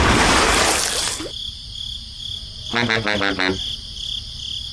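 A loud rushing whoosh with a low rumble for about two seconds that cuts off abruptly, then a quick run of five short pitched toots a little before the end.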